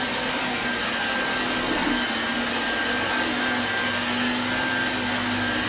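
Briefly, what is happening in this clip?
Stick vacuum cleaner running steadily over carpet, a constant motor whine over even suction noise.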